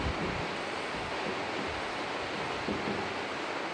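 Steady background hiss, with a few faint soft taps of a marker writing on a whiteboard.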